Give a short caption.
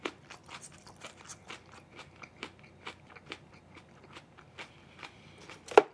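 Close-miked chewing and biting of grilled pork ribs, with scattered sharp crunches and clicks.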